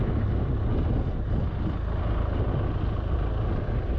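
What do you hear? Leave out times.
BMW R1200GS Adventure ridden at motorway speed: a steady rush of wind over the rider with the boxer-twin engine and tyres droning underneath, unbroken throughout.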